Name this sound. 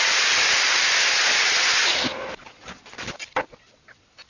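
hiss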